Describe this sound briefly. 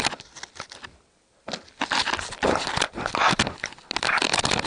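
Puppies chewing and dragging an action camera, heard as close crackling and scraping right on its microphone.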